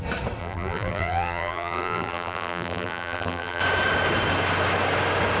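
Torqeedo Cruise 4.0 electric outboard whining as it speeds up: the pitch rises over about two seconds, then holds steady at a high whine, over a rush of water. The boat is being taken up onto plane.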